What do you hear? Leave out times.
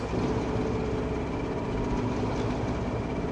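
British Rail Class 14 diesel-hydraulic locomotive running steadily on the line.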